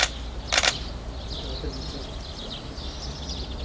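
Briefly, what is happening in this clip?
Camera shutters clicking in short runs.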